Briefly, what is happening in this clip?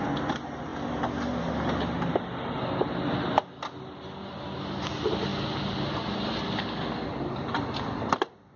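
Plastic door trim panel being pried and pulled off its retaining clips: scraping and rubbing with several sharp clicks and snaps as the clips give.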